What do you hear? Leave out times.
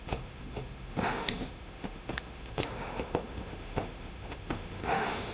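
Hand-work handling noise: scattered light clicks and taps of a hobby knife and small parts against a thin metal sled plate.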